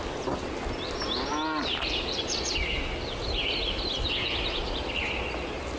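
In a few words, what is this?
cow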